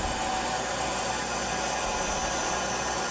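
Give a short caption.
Shop dust collector and bandsaw running.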